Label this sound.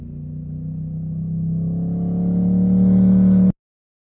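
motorcycle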